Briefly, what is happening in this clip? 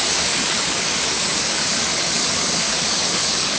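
Waterfall and rocky creek: a steady rush of falling and flowing water.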